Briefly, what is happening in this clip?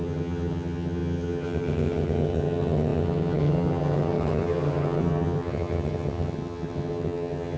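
Sport motorcycle engine heard onboard at speed, revving up through the gears and falling back again and again as it accelerates and slows for corners.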